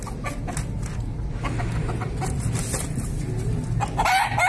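Rooster clucking: faint scattered clicks, then a loud run of short, quick clucks about four seconds in.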